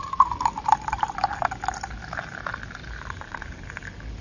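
A drink pouring in a steady stream from a flask's spout into a stainless-steel mug, splashing and bubbling. The pitch of the pour rises as the mug fills.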